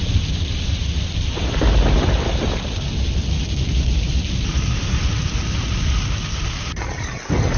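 Heavy monsoon rain pouring onto a road, a steady hiss with a low rumble under it. It cuts off near the end.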